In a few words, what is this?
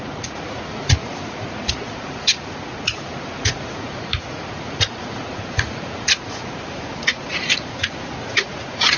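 hoe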